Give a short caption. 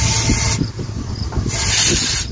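Compressed air from a blow gun hissing in several short blasts.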